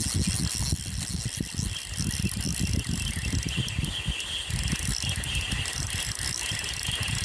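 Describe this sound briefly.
Fishing reel being cranked steadily, a mechanical whirring, as a hooked juvenile hairtail pulls against the line. Loud, irregular low rumbling runs under it.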